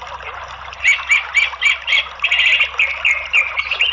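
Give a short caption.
Orange-headed thrush singing in four loud bursts of rapid chattering notes and rising and falling whistles.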